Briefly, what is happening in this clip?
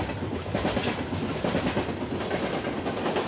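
Horn of CSX 3244, a GE ES44AC-H leading a coal train, sounding a multi-note chord in long blasts over the steady drone of the diesels.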